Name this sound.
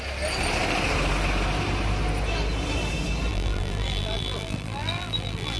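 motor vehicle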